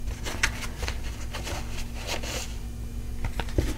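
A deck of tarot cards being cut and handled: soft swishes of the cards sliding and a scattering of light taps.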